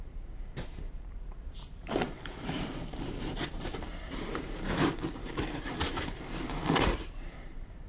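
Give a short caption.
Unboxing handling noise: cardboard and foam packaging rustling, scraping and crinkling as it is lifted and moved around the boxed 3D printer, in irregular bursts.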